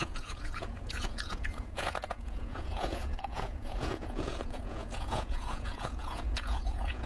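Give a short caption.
Chunks of freezer frost being bitten and chewed close to the microphone: a dense, continuous run of crunches over a low rumble.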